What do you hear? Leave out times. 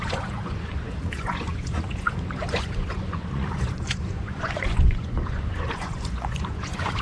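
Kayak paddle strokes: water splashing and dripping off the paddle blades in an uneven rhythm, with a few sharp knocks.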